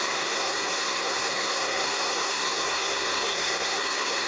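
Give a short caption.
A Typhoon 1900 handheld hair dryer blowing steadily on wet hair, a loud, even rush of air and fan.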